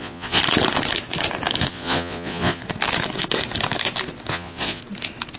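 Clear plastic wrapping crinkling in irregular crackles as it is handled and worked off a stack of trading cards, busiest about half a second to a second in.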